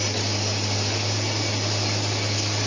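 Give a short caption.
Rail track-laying machine running with a steady, loud low hum over constant machinery noise.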